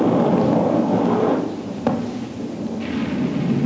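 Deep, rumbling roar of a MiG-29 jet fighter going down in flames after a mid-air collision, with a sharp crack about two seconds in.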